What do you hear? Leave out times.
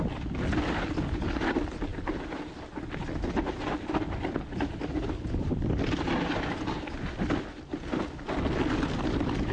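Electric mountain bike's mid-drive motor whining steadily under full boost assist on a steep climb, with wind buffeting the action camera's microphone.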